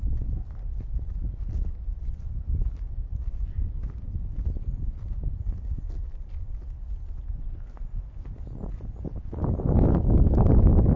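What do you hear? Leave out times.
Wind rumbling on the camera microphone, with the footsteps of someone walking and small knocks of the handheld camera.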